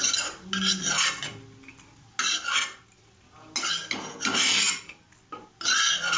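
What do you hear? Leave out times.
Metal spoon scraping fried grated coconut around the inside of a kadai and clinking against metal. It comes in about six short bursts of scraping.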